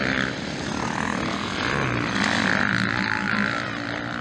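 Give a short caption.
Motocross bikes revving hard through a dirt-track corner, engine pitch rising and falling with the throttle.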